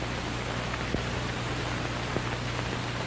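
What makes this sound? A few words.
film soundtrack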